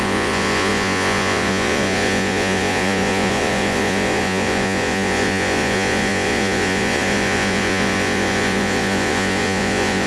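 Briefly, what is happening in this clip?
A steady low mechanical hum, like an engine or machine idling, over a constant hiss; it holds at one level throughout.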